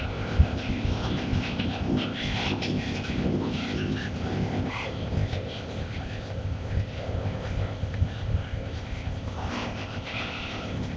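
Loaded freight cars of a train rolling past over a grade crossing: a steady rumble of wheels on rail with scattered clicks and knocks as the train climbs the grade.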